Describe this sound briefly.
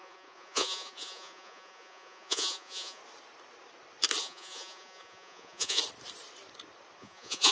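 Small knife peeling and cutting a whole onion held in the hand: the papery skin crackles and tears, with crisp cuts and snaps at irregular intervals.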